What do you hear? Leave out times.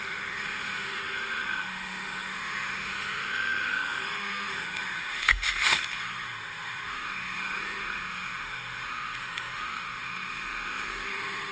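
Snowmobile engine running under load through deep fresh powder, its pitch rising and falling with the throttle.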